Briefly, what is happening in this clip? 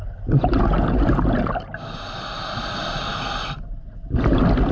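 Scuba diver breathing through a regulator.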